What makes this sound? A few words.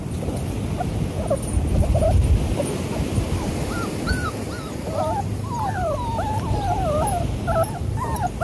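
puppy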